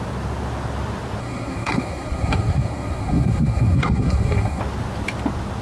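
A few sharp knocks, the loudest about one and a half seconds in and another about three and a half seconds in, with low thuds and shuffling between them: someone moving about and handling things in the back of a van.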